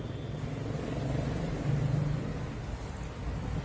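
Low rumble of a passing motor vehicle, swelling about two seconds in and then easing off.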